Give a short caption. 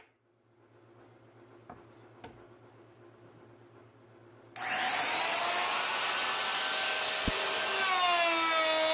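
A few sharp wooden knocks as cut-out plywood discs are handled.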